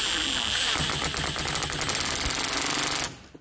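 Cordless drill run in reverse, screwing a hose-end fitting onto a braided hose clamped in a vise: a steady whir, then from about a second in a rapid, even clatter as the load comes on. It stops suddenly near the end as the fitting bottoms out.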